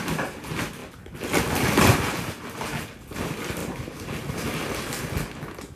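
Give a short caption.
Cardboard mailer and plastic wrapping rustling and crinkling in irregular bursts as a parcel is handled and its contents pulled out.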